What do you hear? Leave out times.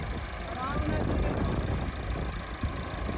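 Massey Ferguson tractor diesel engines idling steadily.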